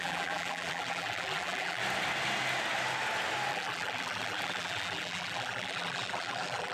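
Stadium crowd cheering for a home touchdown: a steady wash of crowd noise that slowly dies down.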